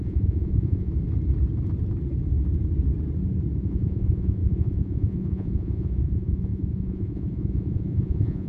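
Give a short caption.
Steady low rumble inside the cabin of a jet airliner on its landing rollout: the engines running in reverse thrust and the wheels on the runway as it slows, with a few brief knocks.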